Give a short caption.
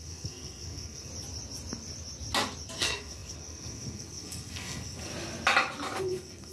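A cricket trilling steadily and high.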